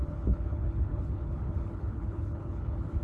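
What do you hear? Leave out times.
Steady low rumble of room noise with a faint steady hum, and a couple of faint soft thuds.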